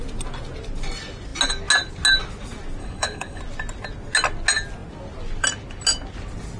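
A teaspoon clinking against a porcelain coffee cup as coffee is stirred: about nine sharp, ringing clinks, several in quick pairs, starting about a second in.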